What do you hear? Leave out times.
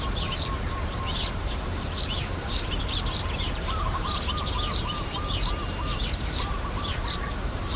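A flock of small birds chirping busily.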